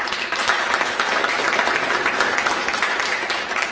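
Audience applauding at the end of a speech: many hands clapping together in a dense, steady patter that eases slightly near the end.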